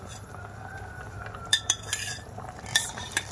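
A spoon stirring a pot of simmering bean stew, with a few sharp clinks against the stainless-steel pot.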